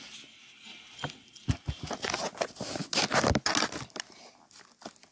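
Rustling and bumping of plush toys and fabric being handled close to the microphone: a quiet start, then a burst of crinkly rustles and soft knocks about halfway in, loudest a little before the end.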